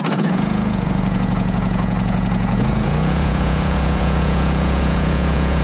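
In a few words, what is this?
generator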